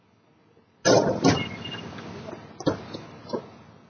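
A basketball striking the hoop: two loud knocks half a second apart about a second in, with a rattle dying away after them, then two fainter knocks near the end.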